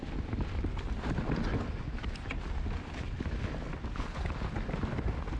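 Commencal Meta AM mountain bike descending a dirt trail: wind buffeting the microphone over a low rumble of tyres on the ground, with frequent small clicks and rattles from the bike.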